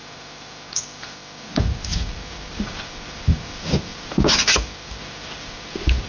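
Scattered knocks and clicks as an angler moves about and kneels on a boat's front deck, handling his fishing rod; the loudest cluster of knocks comes about four and a half seconds in.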